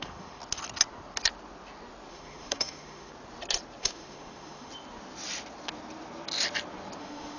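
Scattered sharp metal clicks and taps as the parts of an antique hand-crank Singer 12K fiddle-base sewing machine are handled, with two or three short scraping rustles between about five and seven seconds in.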